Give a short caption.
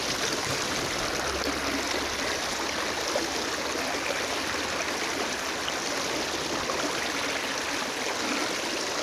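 Shallow river running over rocks in small rapids: a steady rushing of water with a few faint clicks.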